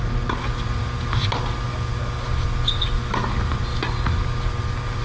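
Tennis ball being struck by rackets and bouncing on a hard court during a rally: sharp, distant pocks roughly once a second over a steady low background rumble.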